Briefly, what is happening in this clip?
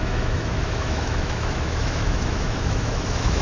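Small tugboat's engine running steadily under way, a low drone, with water rushing past the hull and wind on the microphone.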